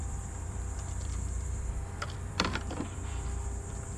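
A kayak's drive runs with a steady whine over a low rumble, as the boat moves along. There are a couple of light clicks a little past the middle.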